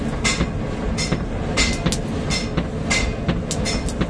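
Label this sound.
blacksmith hammering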